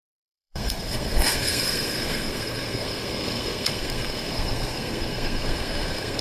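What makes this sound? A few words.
wind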